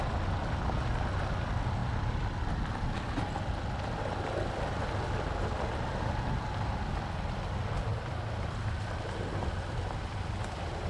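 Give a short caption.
Small motorcycle engine running steadily while riding a rough track, with wind on the microphone.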